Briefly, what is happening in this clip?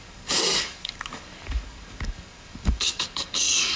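A person's breathing.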